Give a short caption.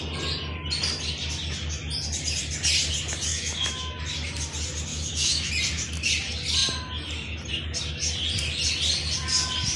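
A dense chorus of small birds chirping and chattering.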